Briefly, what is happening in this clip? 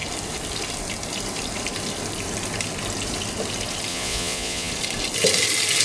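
Cut shallots sizzling in hot coconut oil with mustard seeds and urad dal in a steel pot.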